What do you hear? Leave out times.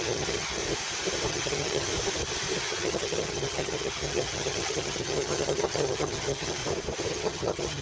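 Strong, gusty wind buffeting the microphone, with choppy lake waves washing underneath.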